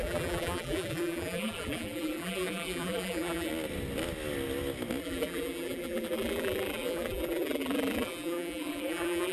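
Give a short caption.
Montesa Cappra two-stroke single-cylinder scrambler engine under race throttle, heard from the rider's helmet. Its pitch rises and falls over and over as the throttle is opened and shut around the track.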